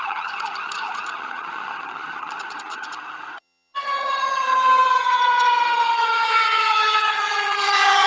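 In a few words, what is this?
siren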